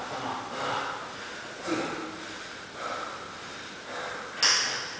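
A man breathing hard and rhythmically, about one loud breath a second, recovering between clean and jerk reps. Near the end comes a sharper, louder hissing breath as he sets up to lift the barbell.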